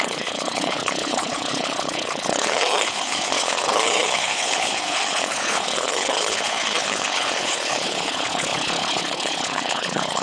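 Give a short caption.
Puch Maxi moped's 50 cc single-cylinder two-stroke engine running on a test bench during a test run.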